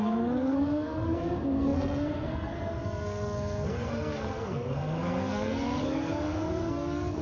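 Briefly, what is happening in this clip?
Drag racing engines revving and accelerating hard down the strip. Their pitch climbs, drops sharply at each gear change and climbs again, over and over, with several engines overlapping.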